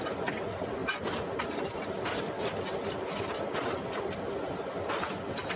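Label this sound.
charcoal forge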